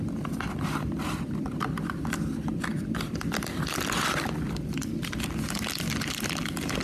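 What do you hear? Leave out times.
Clear plastic bag of small jigsaw puzzle pieces crinkling and rustling in the hands, the pieces shifting inside.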